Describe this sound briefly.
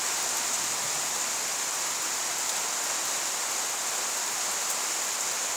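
Steady rain falling, an even hiss that holds throughout, with a few single drops ticking louder now and then.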